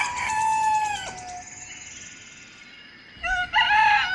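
Rooster crowing twice: one crow trails off about a second in, and a second crow starts about three seconds in.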